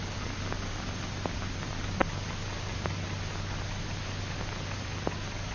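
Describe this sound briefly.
Steady hiss and low hum of an old film soundtrack, with scattered irregular clicks and pops.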